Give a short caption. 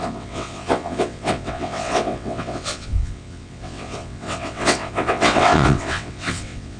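Hands handling a cardboard model-aircraft box.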